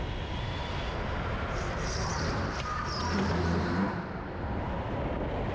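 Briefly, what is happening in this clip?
Go-kart driving at speed, a loud steady din heard from the kart itself.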